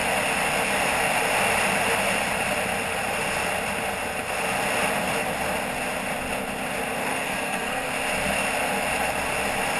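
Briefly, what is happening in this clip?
An ATV's engine running steadily as the quad travels along a dirt road, under a constant rushing noise of wind and road.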